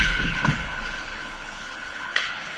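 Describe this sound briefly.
Ice hockey play: a few sharp clacks of sticks and puck.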